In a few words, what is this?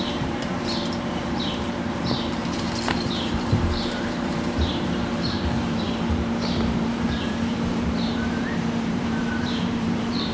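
bird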